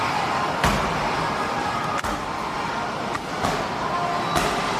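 Strikes smacking onto Muay Thai pads: a few sharp slaps at uneven gaps of about a second, over steady background noise.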